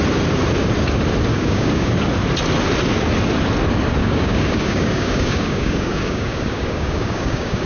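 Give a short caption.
Surf washing against the boulders of a rock jetty, with wind buffeting the microphone.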